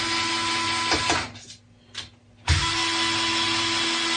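Torque-settable electric power driver running as it backs out the screws of an air rifle's top rail: one steady run of about a second and a half, a second's pause, then a second run.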